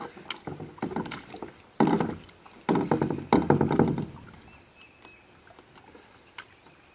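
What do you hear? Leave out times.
Thumps, knocks and scrapes of a person's knees, feet and hands shifting on the hollow polyethylene deck of a Lifetime Tamarack Angler 100 sit-on-top kayak as he works up from a crouch to standing.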